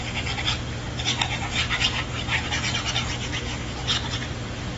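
Squeezed plastic glue bottle with a precision tip sputtering and crackling as glue and air are pushed out, in quick runs of small crackles over a low steady hum. A sharp click comes near the end.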